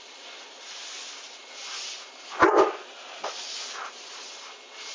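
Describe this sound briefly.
A Greater Swiss Mountain Dog barking in short loud bursts at a vacuum cleaner that runs steadily throughout.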